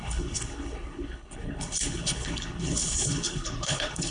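Plastic shrink wrap on a vinyl record sleeve being picked at and torn open by hand: faint crinkling with a few sharp clicks, the sharpest just before the end.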